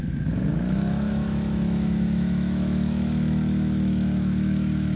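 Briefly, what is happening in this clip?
ATV engines revving hard, rising and falling again and again, as the quads spin their tires through deep greasy clay mud, digging the hole out.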